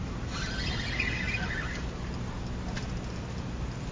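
A spinning reel being cranked in one short burst of faint, rattling whirring, winding in line on a rod bent under a heavy snag.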